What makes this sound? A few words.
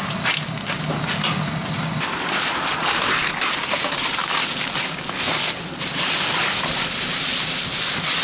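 food handling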